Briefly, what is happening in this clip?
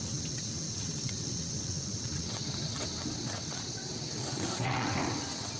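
Steady high-pitched chirring of crickets.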